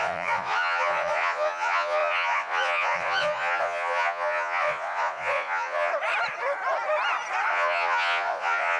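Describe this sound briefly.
A large pack of harnessed sled huskies barking, yelping and howling all at once in a loud, unbroken din: the clamour of sled teams eager to run.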